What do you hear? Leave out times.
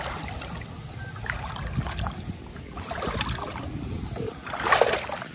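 Water sloshing and splashing in irregular bursts, some louder than others, as someone moves through a flooded rice-field ditch checking fish traps.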